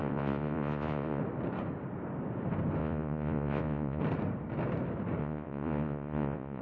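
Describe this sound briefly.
Controlled demolition implosion of concrete high-rise towers.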